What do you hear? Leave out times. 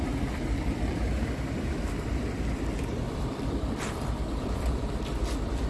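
Steady low rumble of a diesel truck engine idling.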